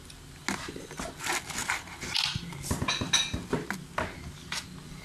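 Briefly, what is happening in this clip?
A paper gift box and its ribbon bow being handled.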